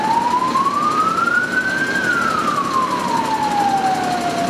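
Emergency vehicle siren sounding a slow wail: the pitch rises for about two seconds, falls for about two and a half, then starts to rise again near the end.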